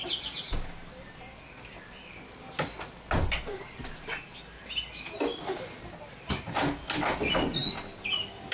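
Small birds chirping, then a run of sharp clicks and knocks from a uPVC window being worked from outside with a string looped round its handle, the loudest knocks about three seconds in and again near the end.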